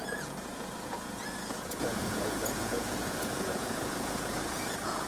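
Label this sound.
vehicle engine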